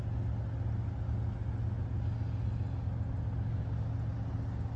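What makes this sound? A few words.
locomotive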